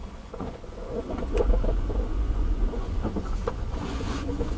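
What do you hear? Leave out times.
Low rumble of a car in city traffic heard from inside the cabin, with scattered clicks and knocks.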